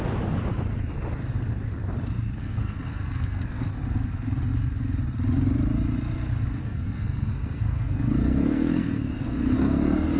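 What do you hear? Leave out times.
Dual-sport motorcycle engine running under way, its note climbing and dropping several times as it accelerates and shifts, over a steady low rumble of wind on the microphone.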